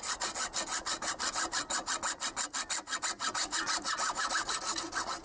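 Hacksaw cutting through gray PVC electrical conduit, a fast, even run of rasping strokes that stops abruptly near the end as the cut finishes.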